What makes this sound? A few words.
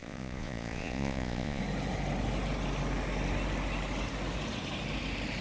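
engine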